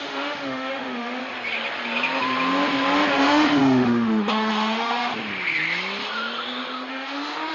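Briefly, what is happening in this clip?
BMW E30 sedan doing donuts: the engine is held at high revs while the rear tyres spin and squeal.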